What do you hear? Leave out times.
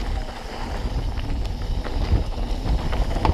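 Full-suspension mountain bike descending fast on a dirt trail: tyres running over dirt and stones, with frequent rattles and knocks from the bike over bumps. Wind buffets the microphone throughout as a steady low rumble.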